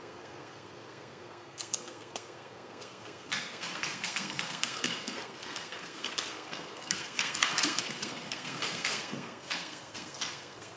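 Corgi puppy running around, its claws clicking and scuffing rapidly on the floor. A few clicks come about one and a half seconds in, then a dense run of them from about four seconds until near the end, loudest in the middle.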